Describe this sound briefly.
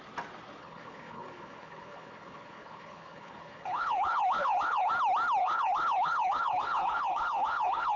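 Ambulance siren in a fast yelp.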